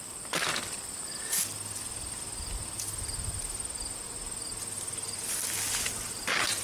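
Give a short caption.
Insects trilling steadily in a high, even chorus, with a few sharp clicks and knocks from hand-digging close by.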